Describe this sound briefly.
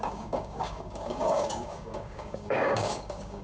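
Hand tin snips cutting galvanized sheet steel: a run of short crunching snips and clicks as the blades close through the metal.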